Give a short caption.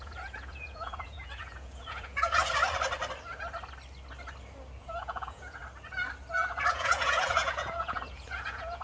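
Wild turkey toms gobbling.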